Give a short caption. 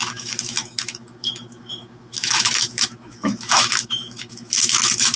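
Plastic snack packets crinkling and rustling as they are handled.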